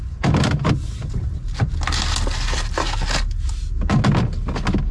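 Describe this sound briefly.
Oranges and clear plastic fridge bins being handled: several sharp knocks and thuds of fruit against plastic, with handling noise between them.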